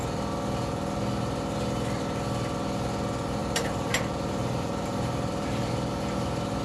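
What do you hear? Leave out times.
A steady motor hum with several tones runs throughout, the loudest sound. Scattered sharp metallic clicks and ticks, about a dozen in all, come from the breaker bar and socket as they turn the 3/4-inch grade 8 bolt of a home-made bushing press tool, slowly pushing a stubborn lower control arm bushing out of the frame.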